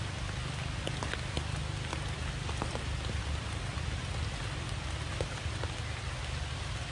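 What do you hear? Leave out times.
Raindrops falling on wet ground and leaves.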